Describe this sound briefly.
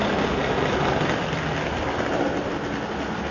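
O-scale model trams running along the track: wheels clattering over the rails with many fine clicks, over a low hum from their electric motors.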